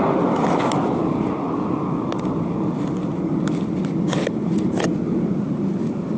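Riding noise of a bicycle on asphalt: a steady rush of tyre and wind noise, broken by about five sharp clicks and rattles from the bike.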